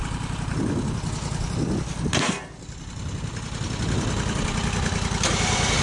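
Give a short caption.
Gasoline engine of a portable bandsaw sawmill running steadily.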